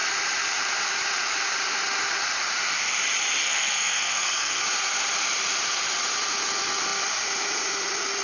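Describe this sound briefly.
Dong Cheng plunge router running steadily at high speed while its bit routes a carved floral pattern into a wooden board; the sound swells a little several times as the cut loads the bit.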